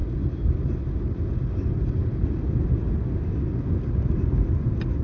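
Steady low rumble of a car's engine and road noise heard inside the cabin while driving, with a short thump near the end.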